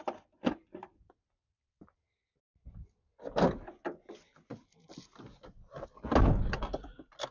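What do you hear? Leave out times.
Plastic clatter and scuffing as a dashboard is set down on gravel.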